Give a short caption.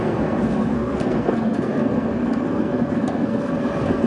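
2TE116 diesel locomotive section rolling slowly past and away, its 16-cylinder turbocharged diesel engine running with a steady whine over a low rumble.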